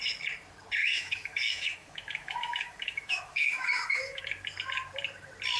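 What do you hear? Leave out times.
Swiftlets twittering: a dense stream of rapid, high chirps.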